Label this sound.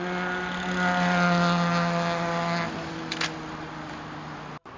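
motorcycle engine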